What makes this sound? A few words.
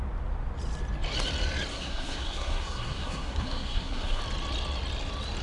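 RC crawler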